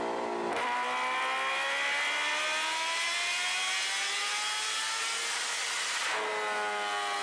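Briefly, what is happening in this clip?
Kawasaki Ninja H2R's supercharged inline-four running hard on a roller dyno, its rear wheel driving the roller.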